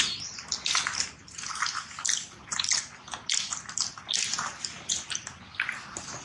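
Long-tailed macaques making wet mouth sounds at close range: an irregular run of short smacks and clicks, several a second, the loudest about four seconds in.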